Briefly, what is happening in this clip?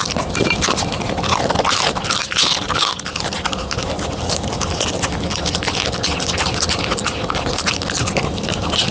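A corgi crunching and chewing a dry, crumbly treat off a plate, close to the microphone.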